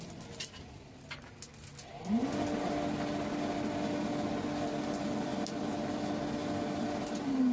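Electric air blower on a blacksmith's forge: its motor whine winds down at the start, starts again about two seconds in, quickly rising to a steady pitch, then winds down again near the end, as the blast to the fire is switched on and off. A few faint clicks through it.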